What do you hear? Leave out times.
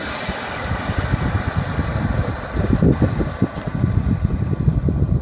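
Radio-controlled Ultraflash model jet's engine running at high power with a hissing whine on its takeoff roll, fading steadily as the plane moves away down the runway.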